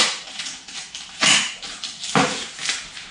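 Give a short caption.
Small plastic hardware bag crinkling and rustling as it is handled and opened, in many short, irregular crackles.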